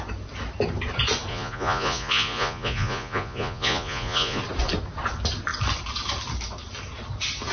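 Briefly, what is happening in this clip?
A person chewing and biting Kyochon glazed fried chicken close to the microphone, with many irregular sharp crunching clicks and wet mouth sounds.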